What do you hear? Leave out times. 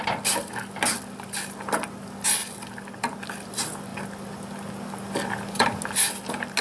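Spinach sizzling and steaming in a stainless steel saucepan as it is stirred with a wooden spatula.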